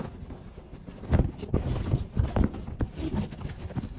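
Cotton bag fabric rustling and crumpling as it is handled and turned right side out by hand, with irregular soft taps and brushes as fingers push out the corners.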